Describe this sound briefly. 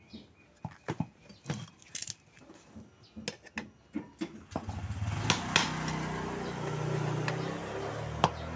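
Irregular sharp metallic taps and clinks as metal parts of a spin-dryer motor are fitted and knocked into place by hand.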